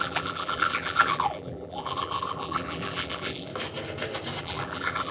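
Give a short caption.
Manual toothbrush scrubbing teeth, a scratchy back-and-forth brushing.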